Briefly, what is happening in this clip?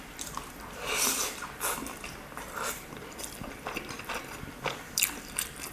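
A person eating close to the microphone: chewing and mouth sounds, with an orange plastic spoon and chopsticks scraping and tapping against plastic food containers and a small bowl. The sounds come as scattered short clicks and smacks.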